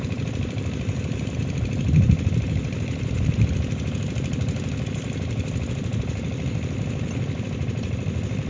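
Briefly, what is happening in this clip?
Usha stationary engine running steadily.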